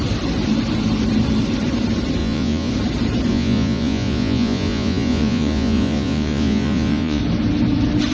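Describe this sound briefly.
CNC plastic pipe threading machine running.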